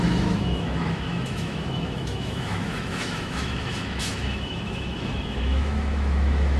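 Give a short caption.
Street traffic noise from outside.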